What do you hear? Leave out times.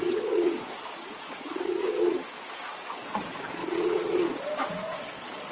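A dove cooing.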